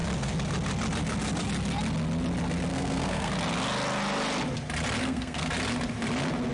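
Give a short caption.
Formula Offroad buggy's engine running loud, revving up and down as the car works through the pit.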